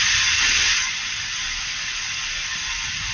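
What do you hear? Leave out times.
Rear freehub of a Foxrace aero wheel clicking in a fast, steady buzz as the wheel spins freely.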